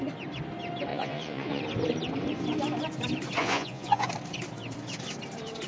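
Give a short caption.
Chickens clucking repeatedly.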